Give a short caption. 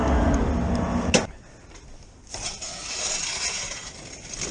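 A dairy cow mooing: one long call.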